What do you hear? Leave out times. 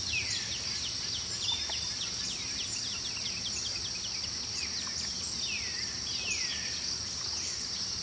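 Nature ambience of insects trilling steadily.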